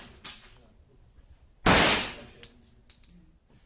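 Glock 21 C pistol firing a single .45 ACP shot about two seconds in, its blast echoing briefly in the indoor range; the echo of the previous shot dies away at the start. Light metallic clinks follow each shot, like spent brass casings landing.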